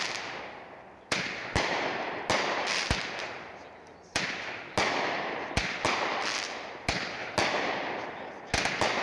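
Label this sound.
firework cake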